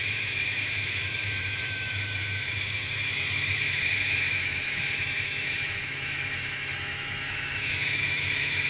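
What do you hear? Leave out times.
Polaris Indy snowmobile running steadily at trail speed.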